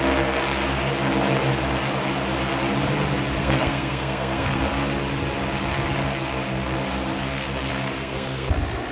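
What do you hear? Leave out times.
Rotors of a large multirotor agricultural spraying drone, a steady hum with a constant pitch.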